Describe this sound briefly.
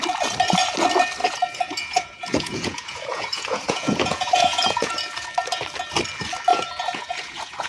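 Bells on grazing Simmental cows clanking and ringing at irregular intervals, several bell tones overlapping.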